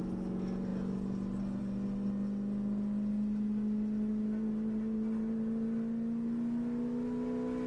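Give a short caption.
Race car engine heard from inside the roll-caged cabin under hard acceleration on track.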